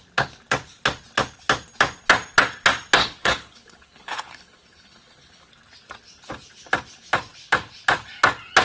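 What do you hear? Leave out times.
Hammer driving nails into pallet-wood deck boards.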